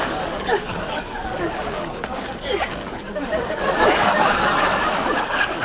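Studio audience laughing and chuckling, picking up again about four seconds in.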